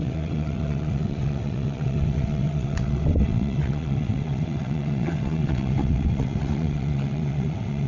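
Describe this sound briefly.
McNeilus rear-loader garbage truck's CNG engine running.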